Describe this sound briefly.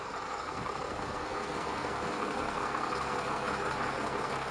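Engine of a 1995 Ford school bus idling steadily.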